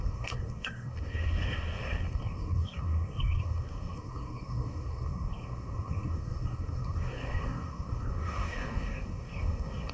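Two sharp clicks from a baitcasting reel as the cast is made, then quiet outdoor ambience with faint repeated short chirps and a low rumble of wind.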